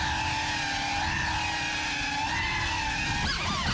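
GEPRC CineLog35 cinewhoop's motors and ducted propellers whining at a steady pitch in fast indoor flight. Near the end the pitch swings rapidly up and down as the throttle is worked.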